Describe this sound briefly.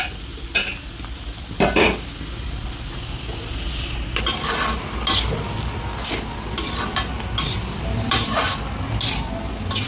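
Metal spatula scraping and knocking against an iron kadhai in irregular strokes as cabbage, potato and peas are stirred while frying, over a soft sizzle. It opens with a brief hiss of water pouring into a pressure cooker that cuts off abruptly.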